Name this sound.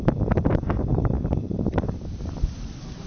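wind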